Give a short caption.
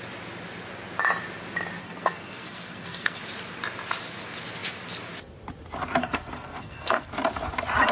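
Small metal parts clinking and ringing against each other in a handful of separate strikes.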